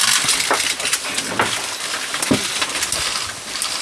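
Scattered clicks, knocks and rustling of people moving about a stopped train carriage that has lost power, with no air-conditioning hum, and one sharp knock about two and a half seconds in.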